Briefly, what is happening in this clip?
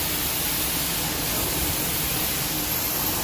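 Steady hiss of a steel shipbuilding shed's working noise over a low constant hum.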